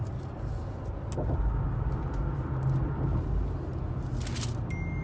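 Steady low rumble of a car heard from inside the cabin, with a brief rustle of handling about four and a half seconds in and a thin, steady high tone coming in near the end.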